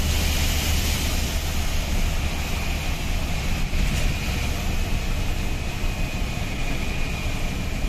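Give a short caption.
Scania N230UB bus heard from inside the saloon while on the move: steady diesel engine and road rumble with a continuous hiss over it, the bus's loud air leak.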